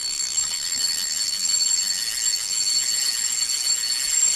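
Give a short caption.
A continuous high-pitched ringing, bell- or alarm-like, with two held shrill tones over a shimmering hiss. It starts suddenly at full level.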